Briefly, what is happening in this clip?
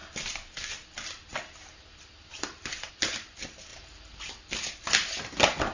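A deck of Guardian Angels tarot cards being shuffled by hand.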